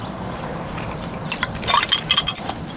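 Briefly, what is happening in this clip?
Pipe wrench working on a copper pipe fitting: a series of sharp metallic clinks and knocks at irregular intervals, over a steady hiss of water spraying from the pipework.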